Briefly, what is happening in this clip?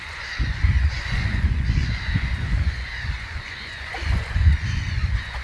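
A flock of geese honking continuously in flight, many calls overlapping.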